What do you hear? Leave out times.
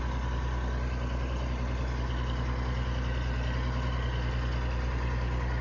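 Heavy truck engine running at a steady idle.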